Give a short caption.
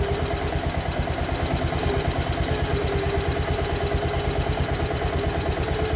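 1971 John Deere 140 H3 garden tractor's single-cylinder engine running steadily just after starting, its firing pulses even throughout.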